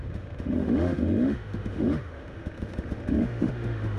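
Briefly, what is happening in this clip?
Dirt bike engine revving up and down over and over under changing throttle while riding a rough trail.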